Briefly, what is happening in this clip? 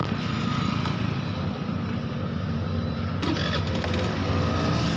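Motor vehicle engine running with road and traffic noise, a steady rumble that slowly grows louder.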